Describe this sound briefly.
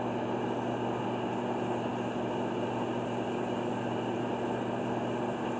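Wood lathe running at steady speed with a constant motor hum while sandpaper is held against the spinning black walnut, adding a rough hiss.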